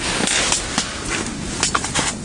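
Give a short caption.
Rustling with a few light clicks and knocks from hands handling ice-fishing tackle.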